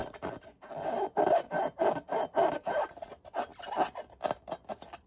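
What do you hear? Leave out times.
Hands rubbing and squeezing filled latex balloons: a fast, dense run of rubbery squeaks and scrapes.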